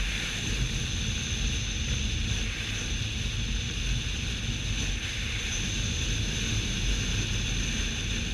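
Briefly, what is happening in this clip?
Riding on a BMW R1200: loud, steady wind rush over the bike-mounted camera's microphone with the boxer-twin engine and road noise underneath.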